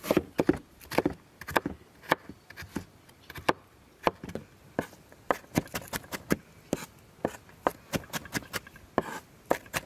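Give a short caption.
Large kitchen knife chopping a red bell pepper on a wooden cutting board.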